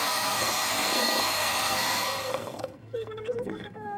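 Sigma electric hand mixer running steadily, faint, as it beats eggs and sugar in a steel bowl; the sound dies away a little after two seconds in.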